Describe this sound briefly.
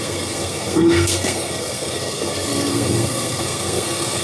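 Spatula stirring and scraping through spice gravy frying in oil in a pot, over a steady sizzle. The scraping comes in quick bursts in two spells.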